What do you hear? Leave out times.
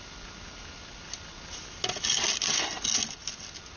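A hammer tapping a freshly laid concrete block to settle it level in its mortar bed.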